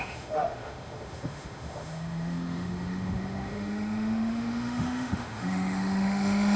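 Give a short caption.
Heavily modified 1380cc MG Metro's four-cylinder A-series engine at full throttle on a sprint run, growing louder as the car approaches.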